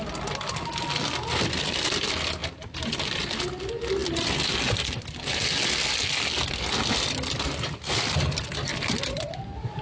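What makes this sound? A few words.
plastic bag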